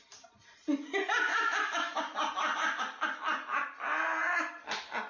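Two women laughing hard: after a quiet second, a loud run of rapid laughter starts, with a drawn-out high note near the end.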